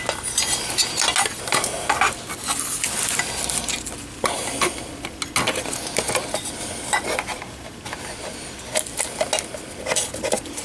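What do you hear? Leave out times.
Plastic dome camera housing and mounting bracket being handled and fitted together: scattered clicks, taps and light knocks.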